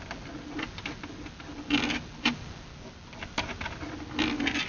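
A gloved hand scraping and rubbing against the boat's fiberglass hull while working material into a corner, heard as a handful of short scratchy strokes, with a longer stretch near the end.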